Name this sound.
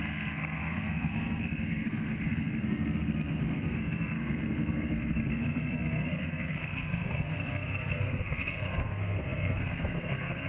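powerboat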